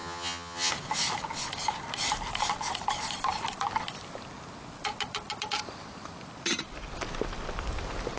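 Metal spoon stirring in a steel mug, scraping round the inside about three times a second with a ringing tone from the mug. About four and a half seconds in comes a quick run of about seven taps on the mug, then one sharp knock.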